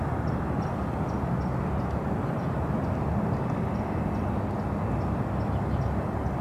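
Steady low outdoor rumble, like distant traffic, with faint high ticks scattered through it.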